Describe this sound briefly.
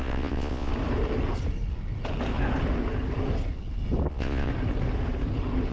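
Wind rushing over the camera microphone as a mountain bike rolls down a loose gravel-and-dirt trail, the tyres crunching over the surface, with a few short knocks and rattles from the bike over bumps.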